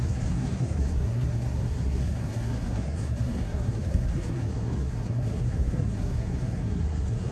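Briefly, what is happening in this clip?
Steady low rumble of a car driving: engine and road noise.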